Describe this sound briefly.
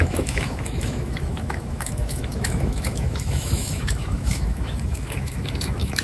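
Feral tabby cat eating wet food from a plate: faint, irregular chewing and lip-smacking clicks.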